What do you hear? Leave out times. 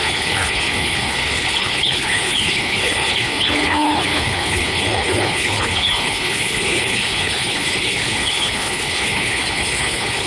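African elephants rumbling close by.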